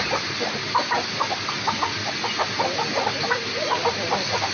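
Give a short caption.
Roosters and hens clucking while foraging: a steady run of many short clucks, with a few louder ones among them.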